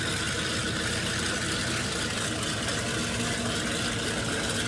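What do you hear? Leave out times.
A Boeing B-29 Superfortress's Wright R-3350 eighteen-cylinder radial engine being started.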